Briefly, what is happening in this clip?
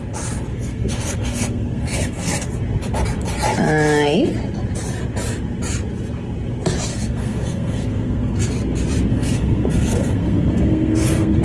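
Marker pen drawing on paper: a run of short, irregular scratchy strokes as cloud outlines and numbers are drawn.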